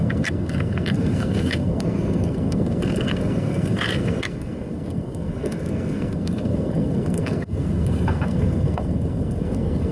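Ring-pull lid of a can of baked beans being popped and peeled open: a sharp click as the seal breaks, a few more metallic clicks, then a louder run of clicks and crackling about three and a half seconds in as the lid tears free. A steady low rumble runs underneath.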